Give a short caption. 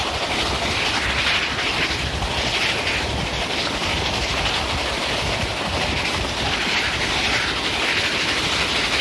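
Steam-hauled train behind Reading 4-8-4 No. 2102 running steadily: a loud, even rumble of wheels on the rails with no break.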